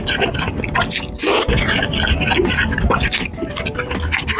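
Close-miked wet slurping of jjajangmyeon (black bean sauce noodles): many small smacks and sucking clicks, with a longer slurp about one and a half seconds in and another near the end.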